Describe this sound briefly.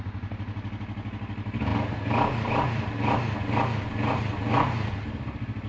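A Kawasaki Vulcan S 650's parallel-twin engine, breathing through an aftermarket Arrow Rebel exhaust, fires up and idles with a deep, even pulse.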